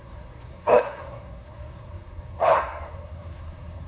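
A dog barks twice: one short bark about a second in and another just before the three-second mark.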